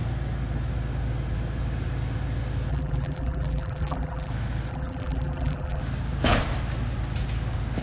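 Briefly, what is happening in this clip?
John Deere 135C excavator's diesel engine running steadily under load.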